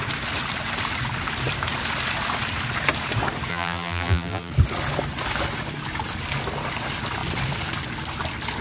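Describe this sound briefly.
Water splashing and churning steadily as a dense mass of common carp thrash at the surface, crowded in a drawn-up floating net cage during harvest.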